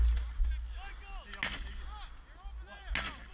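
Two sharp gunshots about a second and a half apart, with faint distant shouting between them and wind rumbling on the microphone.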